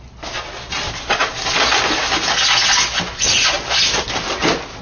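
Styrofoam packaging insert rubbing and scraping against the plastic toy RC car and its box as it is worked free, a run of uneven noisy rubs that gets louder after about a second and a half.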